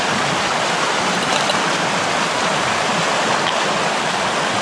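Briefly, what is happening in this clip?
Rushing stream tumbling over rocks, a steady, even rush of water. A few faint clicks from camp stove gear being handled.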